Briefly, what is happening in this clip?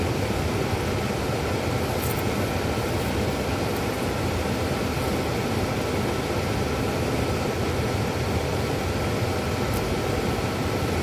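Steady low hum and rumble inside a stopped car's cabin, its engine idling.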